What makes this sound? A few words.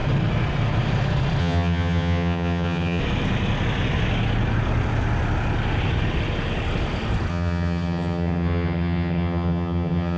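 semi truck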